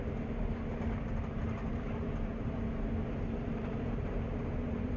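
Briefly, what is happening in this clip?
A vehicle being driven steadily along the road: a constant engine drone, its pitch drifting slightly, over a thick rush of road and wind noise.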